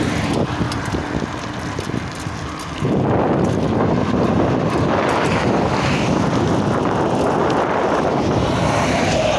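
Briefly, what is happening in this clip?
Road traffic going by on a highway.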